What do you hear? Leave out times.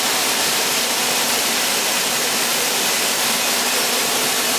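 JF YDL-3000E capsule printing machine running, a steady mechanical whirr with a faint held hum through it.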